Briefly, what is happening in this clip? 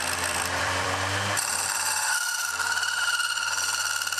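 Wood lathe running while a hand-held turning tool scrapes and cuts the spinning wooden goblet blank: a steady scraping hiss over a constant whine.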